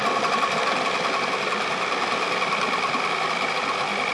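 Small outboard motor running steadily at low speed, with a fast, even beat, as its propeller churns the water and pushes the boat off.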